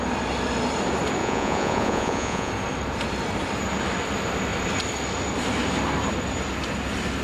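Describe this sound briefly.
Freight cars of a train (covered hoppers and boxcars) rolling steadily along the rails with a continuous rumble.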